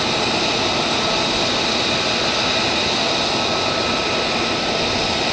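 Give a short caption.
F-35A jet engine idling.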